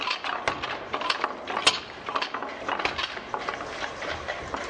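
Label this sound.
hammer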